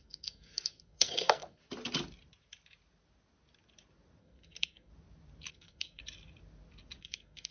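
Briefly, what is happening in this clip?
Diecast toy cars clinking and clattering against each other as hands dig through a box full of them, in several short bursts, with light clicks of a single car being handled in between.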